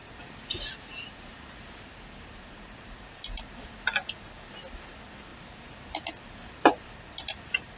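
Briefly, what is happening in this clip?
Computer mouse and keyboard clicks.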